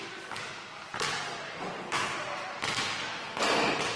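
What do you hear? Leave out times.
A basketball thudding against the ground and hoop a few times.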